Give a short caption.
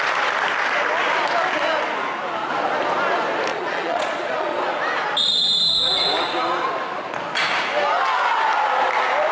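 Players' voices shouting and calling across a large, echoing sports hall during a futsal game, with the ball thudding on the floor.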